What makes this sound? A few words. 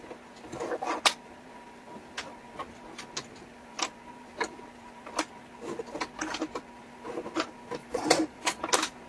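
puzzle pieces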